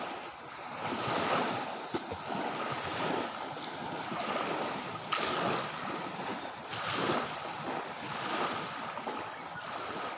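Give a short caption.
Small waves lapping onto a sandy beach.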